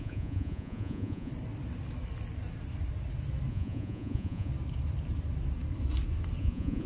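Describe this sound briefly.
Outdoor pond ambience.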